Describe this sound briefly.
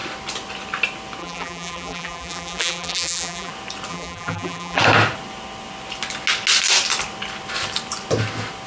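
Eating crab: king crab leg shells cracking and being snipped with kitchen scissors, with chewing, heard as scattered sharp cracks and clicks.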